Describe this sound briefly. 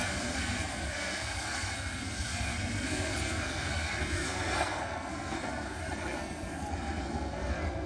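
Boeing 737 twin CFM56 jet engines at takeoff power during the takeoff roll and lift-off: a loud, steady jet noise with a deep rumble underneath.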